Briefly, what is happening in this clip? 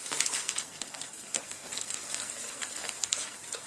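Poodle puppies playing on a plastic sheet and bedding: crinkling, rustling plastic and scrabbling paws, with small high squeaks.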